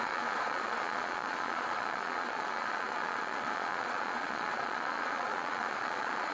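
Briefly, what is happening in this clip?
Drain suction machine running steadily through its corrugated hose, a loud even rush with a steady motor hum.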